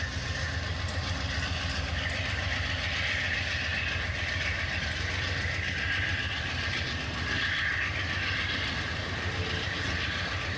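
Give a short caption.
Amtrak passenger train's cars rolling past close by at speed: a steady rumble and clatter of wheels on the rails.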